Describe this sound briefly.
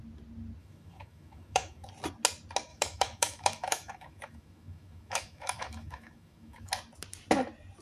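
A LEGO Technic joystick worked by hand: hard plastic parts clicking and rattling as the stick and its linkage move, faint, with scattered sharp clicks and a few spells of quick rattling.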